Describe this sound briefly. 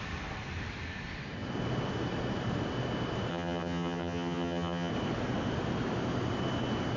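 Shinkansen high-speed test train (JR East E956 ALFA-X) passing at speed.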